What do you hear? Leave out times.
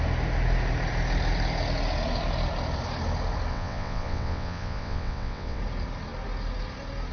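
Diesel multiple-unit passenger train running past close by, with a steady low engine rumble and rail noise.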